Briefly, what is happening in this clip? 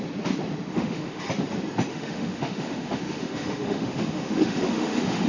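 Passenger train coach running over the track, its wheels clicking irregularly over rail joints above a steady rumble, heard through an open window.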